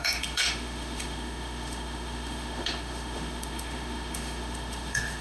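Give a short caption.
A metal fork clinking against a plate while twirling spaghetti: about eight sharp, separate clinks, each with a short ring.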